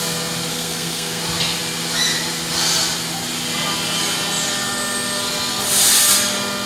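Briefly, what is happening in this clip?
Deckel Maho DMU 50 five-axis machining centre running with coolant pouring from the spindle head, heard through the closed enclosure: a steady hum and whine of several tones over a constant hiss.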